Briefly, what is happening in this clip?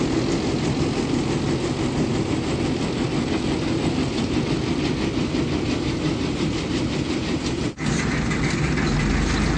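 Ursus 1014 tractor's diesel engine running steadily while pulling a Krone round baler through hay. It is heard close up.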